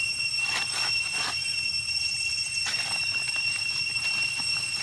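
A steady high-pitched whine with a fainter higher overtone, broken by a few brief noises about a second in and again near three seconds.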